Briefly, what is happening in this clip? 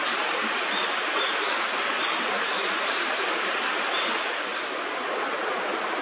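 Steady rushing of a flowing stream.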